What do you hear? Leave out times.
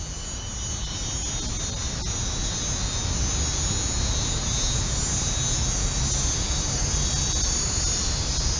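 Dense, steady chorus of tropical forest insects buzzing high, with short repeated chirping trills from a few insects a little lower in pitch.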